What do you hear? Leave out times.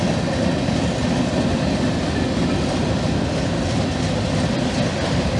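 Cars of a CSX mixed freight train (covered hoppers, tank cars and flatcars) rolling steadily past: continuous noise of steel wheels on the rails, holding level throughout.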